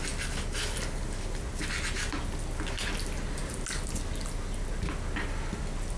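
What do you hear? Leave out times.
Knife cutting raw chicken thigh meat on a plastic cutting board: faint, irregular taps and scrapes of the blade against the board, with soft handling of the wet meat.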